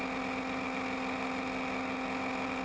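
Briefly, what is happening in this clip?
DJI Phantom quadcopter's motors and propellers whining steadily in flight, one constant pitched hum that holds the same pitch throughout, as picked up by the camera riding on the drone.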